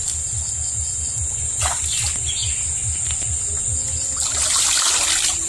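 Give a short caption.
Water splashing as a person wades through shallow canal water, several separate splashes over a steady low rumble.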